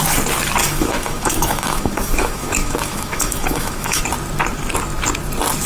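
Close-miked chewing of crispy fried chicken: irregular crunches and crackles, several a second.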